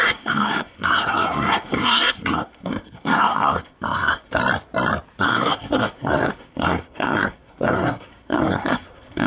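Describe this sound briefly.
Pig calls.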